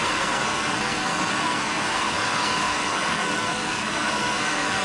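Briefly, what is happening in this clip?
Handheld gas torch burning with a steady rushing hiss as its flame heats a copper pipe joint for sweat soldering.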